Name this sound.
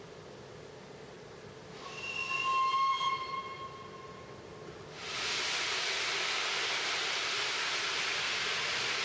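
steam locomotive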